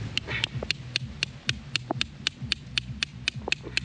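A tent stake being driven into the ground with the hammer face of a small camping hatchet: quick, even strikes, about four a second.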